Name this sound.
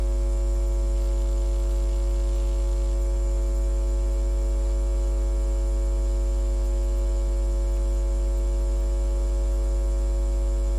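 mains hum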